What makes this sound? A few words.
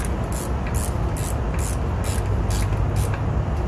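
hand rubbing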